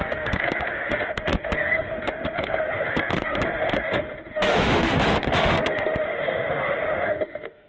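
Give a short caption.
Remote control 4x4 truck's motor and drivetrain running steadily, heard through a camera mounted on the truck, with many clicks and knocks as it drives over rough dirt and grass.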